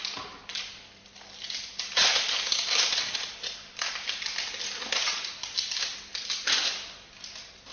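Foil wrapper of a Magic: The Gathering booster pack being torn open and handled, a run of loud crinkling rustles, strongest in the middle.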